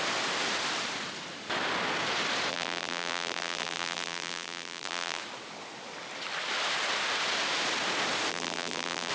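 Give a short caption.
Surf breaking and washing up a sandy beach: a loud rushing noise that comes in several surges, each starting abruptly, with lulls between.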